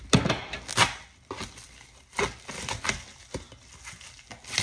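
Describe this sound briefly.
Knife slicing through packing tape and cardboard on a shipping box: irregular scrapes and knocks.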